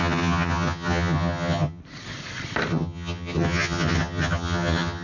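A shipping package being torn open by hand: a steady tearing for about two seconds, then scattered crinkling and crackling as the wrapping is pulled at.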